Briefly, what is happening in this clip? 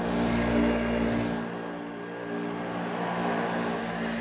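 Hoover Junior Exclusive U1206 upright vacuum cleaner running on carpet, a steady motor hum with a rushing air sound, swelling and easing a little as it is pushed back and forth.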